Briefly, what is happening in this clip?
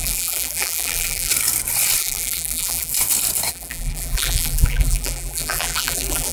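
Hands rustling through cardboard and paper firework packaging: irregular crinkling and scraping of paper and card, with short clicks and a few dull knocks as a small box of snap pops is handled and opened.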